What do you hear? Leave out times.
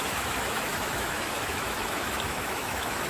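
Whirlpool fountain.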